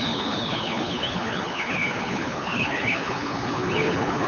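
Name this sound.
bird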